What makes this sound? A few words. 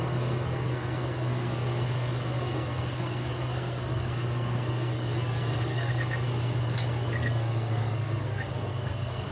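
boat engine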